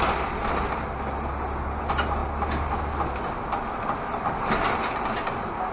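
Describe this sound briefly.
Irisbus Citelis CNG city bus heard from the driver's cab while pulling along: the engine gives a strong low drone under throttle.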